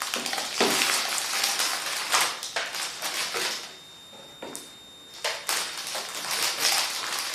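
Clear plastic packaging crinkling and rustling as gingerbread pieces are handled and pulled out of it, in two long stretches with a quieter pause of about two seconds between them.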